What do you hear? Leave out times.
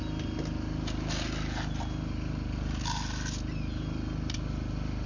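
Boat engine running steadily with an even low throb.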